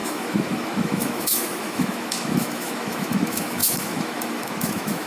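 Small carving knife cutting into firm watermelon rind: a few short crisp slicing strokes, the loudest about one and a half and about four seconds in, over a low background rumble.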